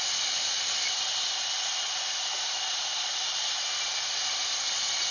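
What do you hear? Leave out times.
Sawmill vertical band saw running and cutting lengthwise through a long timber plank, a loud steady hiss.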